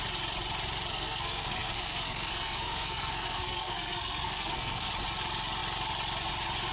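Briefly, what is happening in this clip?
Small engine of a riding-type rice transplanter running steadily while the machine travels through a muddy paddy planting seedlings.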